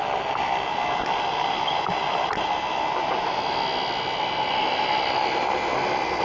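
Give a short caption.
Homemade CNC engraver running: its small DC-motor spindle whines steadily as the bit cuts into clear acrylic, with a constant high-pitched electrical whine. A few sharp clicks stand out.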